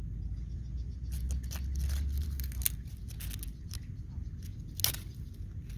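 A small wooden stick scraping and poking into dry, crumbly sandy soil around a hole, in a run of short scratchy clicks with one sharper click about five seconds in, over a low steady rumble.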